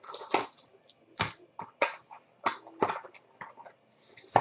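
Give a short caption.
Cardboard trading-card box packaging handled on a tabletop: a string of sharp knocks and taps as the box sleeve, lid and inner tray are lifted and set down.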